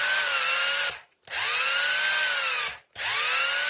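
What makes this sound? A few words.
hammer drill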